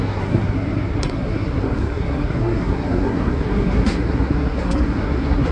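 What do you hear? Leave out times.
Steady street traffic noise, a low rumble of passing cars, with a few faint clicks.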